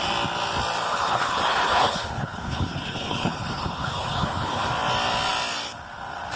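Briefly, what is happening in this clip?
Electric motor spinning a sanding disc while a boomerang's edge is pressed against it, a steady grinding noise that swells and eases as the piece is worked.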